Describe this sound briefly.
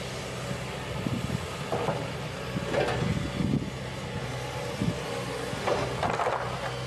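A JCB tracked excavator's diesel engine running steadily while its demolition grab works.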